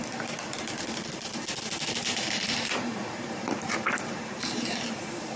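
Thin clear plastic protective film being peeled off a new phone, faint crackling and crinkling, with a few sharper clicks around two and a half to three and a half seconds in.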